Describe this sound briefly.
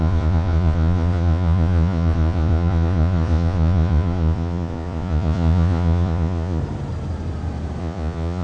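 EMD 645 diesel engines of two SD38AC locomotives and a tunnel motor rumbling as a loaded taconite train rolls in and slows to a stop.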